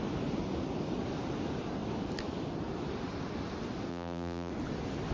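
Ocean surf breaking and foamy wash running over the shallows: a steady rushing noise, with one light tick about halfway through.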